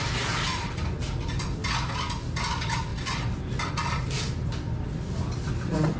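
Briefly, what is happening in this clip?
Spoon scooping kabsa rice from a plate, and chewing, heard as irregular clicks and short bursts of rushing noise over a steady low rumble.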